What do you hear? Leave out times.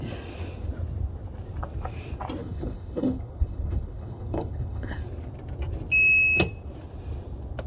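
Scattered clicks and knocks of plastic trim and wire connectors being handled.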